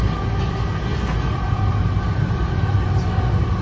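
Cabin noise inside an NJ Transit Comet passenger coach rolling along the rails: a steady low rumble of wheels and running gear, with a few faint high tones over it.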